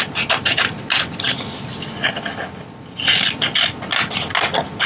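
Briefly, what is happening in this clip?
Scissors cutting out a paper outline.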